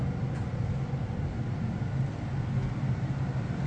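Steady low rumble and hiss with a faint hum underneath, unbroken and even in level.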